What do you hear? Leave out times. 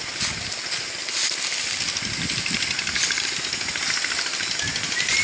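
Outdoor ambience of rustling and low knocks close to the microphone, with a few sharp clicks.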